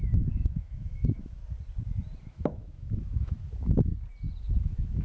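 Wind buffeting the microphone in a steady low rumble, with several sharp clicks and knocks from a beer glass being handled and drunk from.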